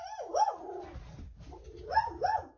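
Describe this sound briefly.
A dog whining.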